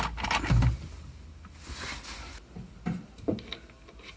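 Steel hydraulic fittings clinking in a plastic parts bin as a hand rummages through them, with a dull thump about a second in, then a few faint, scattered clicks as a fitting is handled at the sprayer's outlet.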